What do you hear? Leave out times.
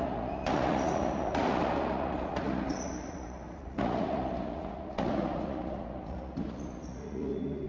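Padel ball being struck by paddles and rebounding off the court and glass walls during a rally.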